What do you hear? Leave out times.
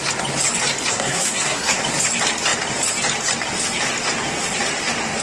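Automatic paper cup forming machine running: a steady, dense mechanical clatter of rapid clicks and knocks over a low hum.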